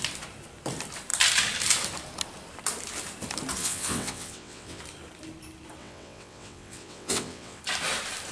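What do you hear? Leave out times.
Irregular crunching, scuffing and rustling of debris underfoot.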